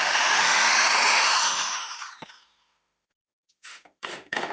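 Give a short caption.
Handheld electric drill with a bottle-cap cutter disc in the chuck, run briefly: it starts suddenly.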